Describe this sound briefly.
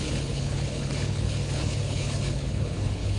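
Ferry's engines running with a steady low drone, heard from inside the cabin while the boat runs into heavy wind and waves.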